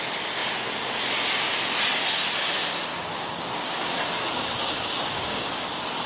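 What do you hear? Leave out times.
Steady outdoor hiss that swells and eases a little, with no engine running.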